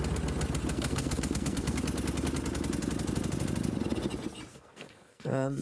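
Flat-twin engine of a 1957 Soviet sidecar motorcycle, a copy of a wartime BMW, running steadily with a rapid, even firing beat, then dropping away about four and a half seconds in.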